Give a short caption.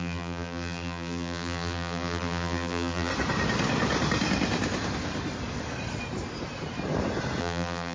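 Fast CSX intermodal freight train's double-stack container cars and trailer flatcars rolling past close by.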